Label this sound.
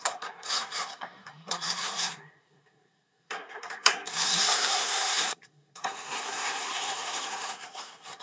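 metal workshop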